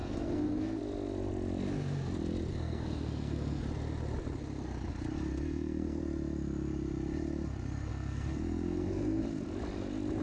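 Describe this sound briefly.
KTM SX-F 350's single-cylinder four-stroke engine being ridden hard on a motocross track. It revs up and drops back again and again with throttle and gear changes, heard close up from the handlebars.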